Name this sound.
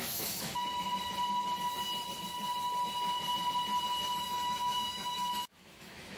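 steam whistle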